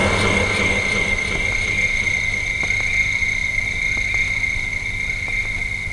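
A steady high-pitched tone with fainter higher overtones, ringing on at the tail of the track as it slowly fades, with a few faint clicks.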